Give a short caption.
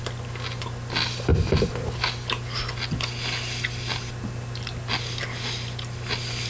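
A crunchy gherkin (Hengstenberg Hot & Spicy) being bitten and chewed.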